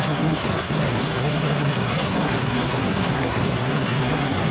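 Kerala festival fireworks (vedikkettu): a dense, continuous barrage of firecracker blasts so rapid that they merge into one constant din, overloading the recording.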